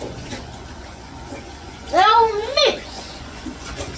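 A voice saying a drawn-out, high-pitched "Now" about two seconds in, its pitch rising and then falling, over faint kitchen room noise.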